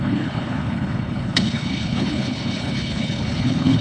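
Side-by-side UTV engine running while stuck in mud. About one and a half seconds in, an electric winch clicks on and whines steadily as it pulls, then stops near the end. The engine gets louder around four seconds in.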